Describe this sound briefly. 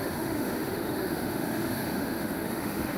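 Handheld propane torch running steadily at full flame, a loud even rush of burning gas, as it is aimed at steaks on a cast iron griddle.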